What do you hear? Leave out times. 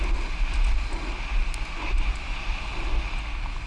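Santa Cruz Nomad mountain bike ridden fast down a dirt trail: heavy wind buffeting on the microphone over tyre noise on dirt.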